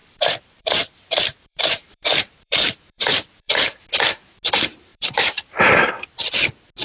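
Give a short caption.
Knife chopping peeled rhubarb finely on a cutting board.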